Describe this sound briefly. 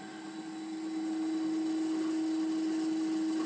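Bench drill press running with a steady hum as its bit bores into an antler knife handle, hollowing it out for a hidden tang.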